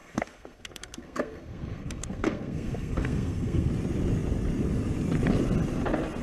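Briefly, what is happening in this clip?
Mountain bike setting off down a dirt singletrack.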